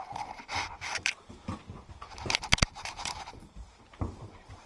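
Scraping, rubbing and irregular clicks and clinks from a GoPro strapped to a moving dog's back, with the metal lead clip on its collar rattling. A quick run of sharp clicks comes about two and a half seconds in.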